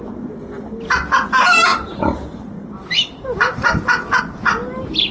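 Chickens clucking and squawking in short loud bursts, a cluster about a second in and another run from about three and a half to five seconds in.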